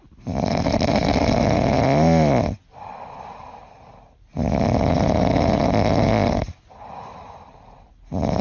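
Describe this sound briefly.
Grey cat snoring loudly.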